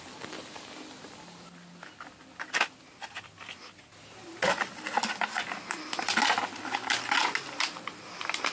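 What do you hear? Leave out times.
A few sharp clicks as the plastic lid is worked off a Pringles can.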